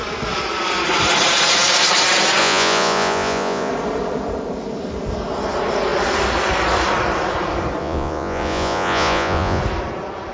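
Radio-controlled F-22 Raptor model jet's single JetsMunt 250 turbine running in flight, a rushing whine that is loudest as the jet passes close about one and a half seconds in. It then fades and swells again twice, with the pitch sweeping as the jet turns away.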